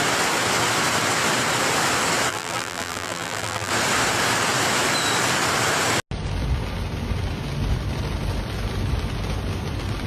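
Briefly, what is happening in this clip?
Heavy rain pouring down on a flooded street, a steady loud hiss.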